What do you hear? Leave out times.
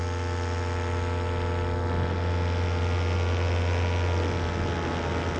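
Paramotor engine and propeller running steadily at high power.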